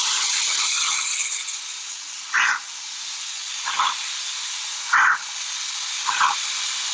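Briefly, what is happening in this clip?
Karcher Follow Me 1800 PSI electric pressure washer blasting a paving stone: a steady hiss of the high-pressure water jet, heard thin through a Skype video call.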